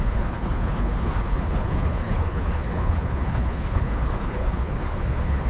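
Steady outdoor background rumble, heavy in the low end, with no distinct events.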